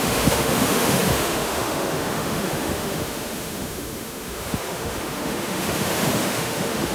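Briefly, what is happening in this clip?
Small waves washing up onto a sandy beach.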